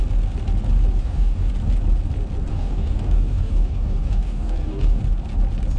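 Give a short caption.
Steady in-cabin road noise of a car driving on wet pavement: low engine and drivetrain hum with tyre hiss from the rain-soaked road.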